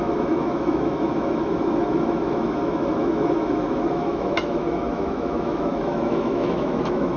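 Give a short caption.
Steady whirring drone of a workshop space heater running, with a few sharp clinks of hand tools on metal.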